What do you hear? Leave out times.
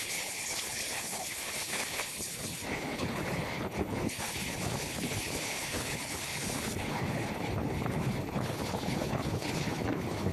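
EVA sole moulding press and workshop machinery running, with a steady hiss over a rumble.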